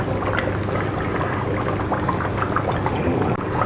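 Chongqing mala hot pot broth bubbling in a divided pot, a steady simmer with many small scattered pops.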